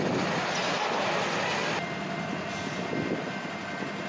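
GE diesel-electric freight locomotives running as they roll slowly past, with a brief loud clank about a second in. The sound then becomes a quieter, steadier diesel rumble heard from farther off.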